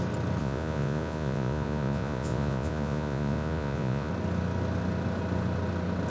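Steady low hum of a hall's sound system, with a few faint, scattered clicks of laptop keys being typed.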